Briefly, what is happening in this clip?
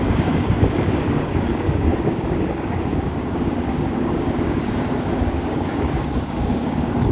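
Wind buffeting the microphone over choppy river water, with the steady drone of a passing high-speed passenger catamaran ferry that fades as it moves away.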